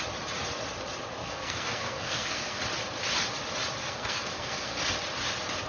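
Room tone: a steady low hiss with a faint hum, broken by a few soft clicks, the sharpest just at the start.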